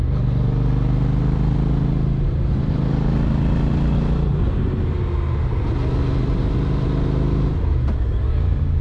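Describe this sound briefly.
Honda NC750X's parallel-twin engine running under way, its pitch repeatedly rising and dropping with throttle and gear changes, over a steady rush of wind noise.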